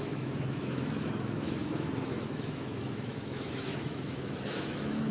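A motor vehicle engine running steadily, its pitch shifting up and down, with two short hisses in the second half.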